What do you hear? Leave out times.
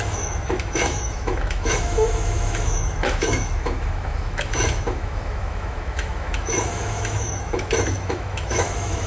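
Nargesa CC90 tube bender bending aluminum square tubing: a steady low machine hum with scattered clicks and clanks of the tube and tooling.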